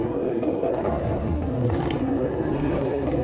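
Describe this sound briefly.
Cars driving past one after another, their engines revving and accelerating, with exhaust notes that climb in pitch through the gears several times.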